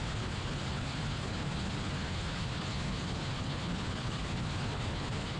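Steady, loud rush of airstream noise on a camera mounted outside a fast-cruising ultralight aircraft, cutting off abruptly near the end.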